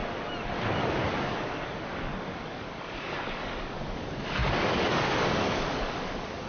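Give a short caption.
Ocean surf breaking on the shore below a cliff, in slow swells.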